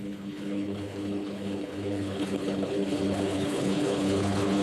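Scag Cheetah zero-turn mower running steadily while mowing, its engine note pulsing in an even rhythm and growing louder over the last couple of seconds as it comes closer.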